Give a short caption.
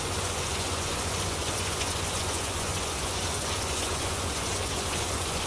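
Steady rain falling: a soft, even hiss with faint scattered ticks of individual drops.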